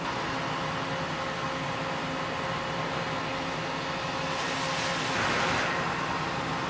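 CNC machining center running with a steady hum and whine. About four and a half seconds in, a rushing hiss swells for about a second and a half and falls back as a long twist drill bores into a clamped metal block under coolant mist.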